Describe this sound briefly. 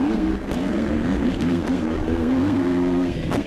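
GasGas MC250F's 250 cc single-cylinder four-stroke motocross engine revving up and down under hard riding, with the pitch swinging through throttle changes.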